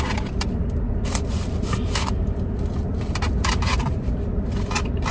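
Steady low rumble inside a car, with scattered light clicks and rustles of handling.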